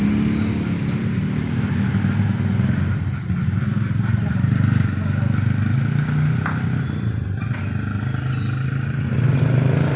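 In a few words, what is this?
engine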